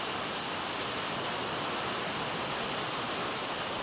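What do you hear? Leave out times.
Sea surf breaking and washing up a sandy beach: a steady rush of waves that swells and eases slowly, with wind rumbling on the microphone.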